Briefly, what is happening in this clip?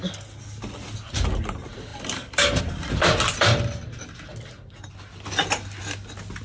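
Footsteps over fallen plaster and debris, with scattered knocks and clatters of rubble being stepped on and moved.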